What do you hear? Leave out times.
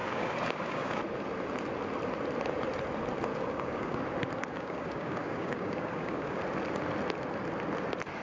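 Heavy rain and rushing floodwater.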